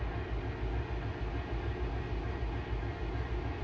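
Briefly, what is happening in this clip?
Steady engine drone with a heavy low rumble and a faint constant hum, unchanging throughout.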